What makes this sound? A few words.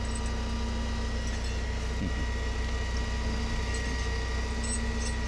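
vehicle engine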